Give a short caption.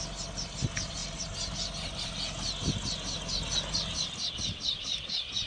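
Homemade gyrocopter's Subaru EA81 flat-four car engine running as the machine lands and rolls along the ground.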